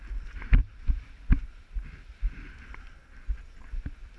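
Footsteps on a concrete floor while moving quickly: uneven dull thumps a few times a second, two of them sharper knocks.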